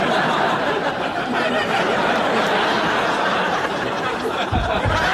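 Studio audience laughing: a dense, steady crowd laugh that starts abruptly and holds throughout.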